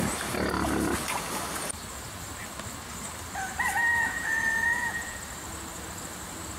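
A rooster crowing once, about three and a half seconds in: a single drawn-out call of under two seconds that steps up in pitch at its start, over a faint steady high insect buzz. Earlier, about half a second in, there is a short, louder burst of noise.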